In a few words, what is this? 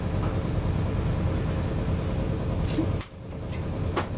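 carburetor parts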